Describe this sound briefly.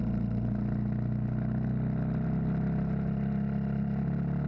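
Yamaha XT 600's single-cylinder four-stroke engine under way on the road.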